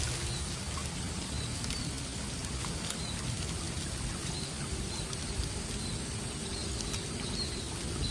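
Steady high drone of insects, with short high chirps repeating roughly once a second and a low rumble underneath; a single light tick about five and a half seconds in.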